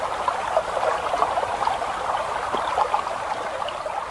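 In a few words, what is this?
stream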